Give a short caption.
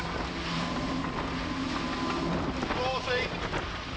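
Twin Mercury Verado 350 hp outboards running at full throttle at about 33 knots, under heavy wind buffeting on the microphone and the rush of the hull through water.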